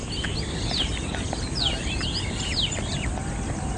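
Small birds chirping, with many short, high calls that sweep sharply downward, several a second, over a steady low background rumble.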